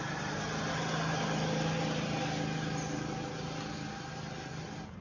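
Motor engine running at a steady pitch, growing louder to a peak about two seconds in and then easing off; the sound changes abruptly near the end.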